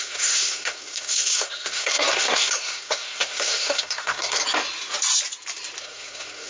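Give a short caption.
Hand-work noises on a wooden table saw fence: rubbing and scraping on the wood, paper rustling, and scattered light knocks and clicks.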